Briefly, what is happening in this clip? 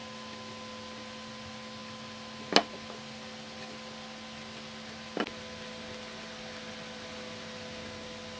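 Scattered sharp taps and clicks of hand tools (steel square, pen and marking gauge) set down and worked on a pine board, over a steady electrical hum.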